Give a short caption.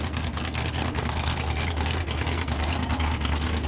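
A white Ford Galaxie's engine running, loud and steady with most of its sound low-pitched.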